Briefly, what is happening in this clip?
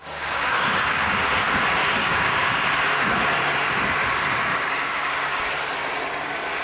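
Clothes rustling and a few small knocks.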